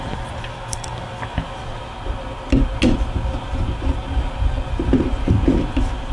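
Small clicks and handling noise of a VCR loading motor's plastic gear housing being fitted by hand onto the metal tape-deck chassis, with two sharp clicks about two and a half seconds in.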